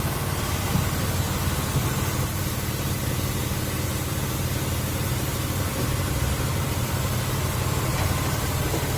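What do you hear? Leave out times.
An engine idling steadily, an even low hum that holds without change.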